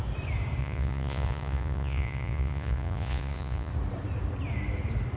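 A high animal call that sweeps down in pitch and levels off, repeated about every one and a half seconds, over a steady low rumble.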